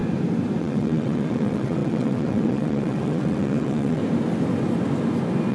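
Airbus A320 cabin noise in the climb after takeoff: the steady low drone of the jet engines and rushing airflow, heard from a window seat beside the wing.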